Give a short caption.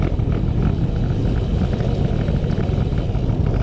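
Wind rushing over the microphone of a moving bicycle.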